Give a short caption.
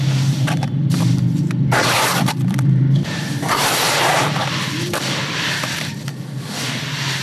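Hands scooping, squeezing and crumbling coarse dry gritty sand in a plastic tub, letting it pour back down.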